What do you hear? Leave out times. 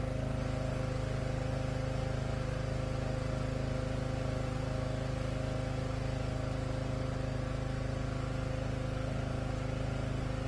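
Small gas engine of a Split-fire 2265 hydraulic log splitter running steadily.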